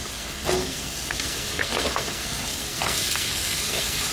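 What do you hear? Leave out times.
Chopped snake gourd, Malabar spinach and Chinese red noodle beans sizzling in hot oil in a skillet as more handfuls are dropped in, with scattered small pops and clicks.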